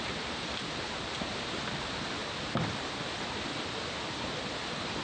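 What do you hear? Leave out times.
Steady rushing of running water, with a faint high hum held steady through it and a few faint clicks scattered here and there.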